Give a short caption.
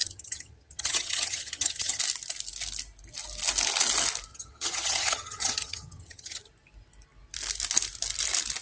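Clear plastic bread wrappers crinkling and rustling in irregular bursts as wrapped buns are handled and shuffled in a cardboard box.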